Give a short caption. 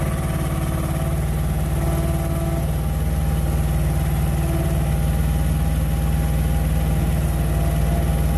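Truck engine running steadily to drive the hydraulics of a truck-mounted loader crane working a slab grab.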